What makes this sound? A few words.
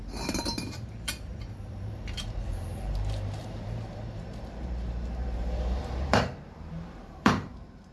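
metal pipe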